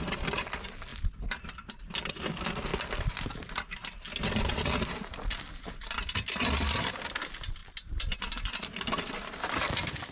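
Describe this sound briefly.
Steel spade digging into rocky soil: the blade scrapes and crunches into the ground and loose stones clatter, stroke after stroke at an uneven pace.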